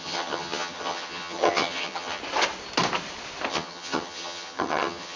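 Footsteps and knocks on a wooden staircase: irregular short thumps about once a second.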